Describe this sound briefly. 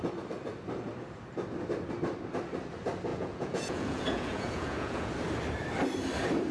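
Freight train of covered hopper cars rolling over a steel girder trestle: a continuous heavy rumble and rattle with repeated clacking of wheels over rail joints.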